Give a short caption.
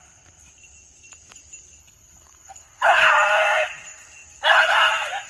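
Beagle baying while running a rabbit's scent trail.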